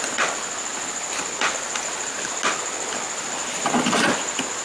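Multimeter test probe tips tapping on the components of an amplifier circuit board: three light clicks about a second apart, then a louder cluster of clicks about four seconds in.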